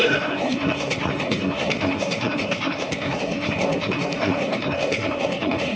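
Film label cutting machine running at speed: a steady mechanical clatter with rapid, regular clicking as the label film feeds through.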